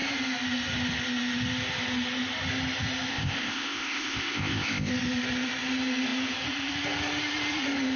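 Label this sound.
motor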